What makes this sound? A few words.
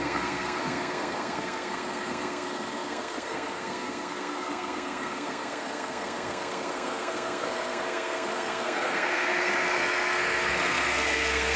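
bulldozer engine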